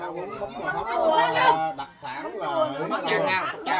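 Speech only: several people chatting, voices running on throughout.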